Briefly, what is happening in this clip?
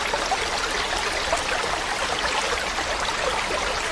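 Small stream trickling over rocks in a little cascade: a steady rush of running water with scattered small splashes and drips.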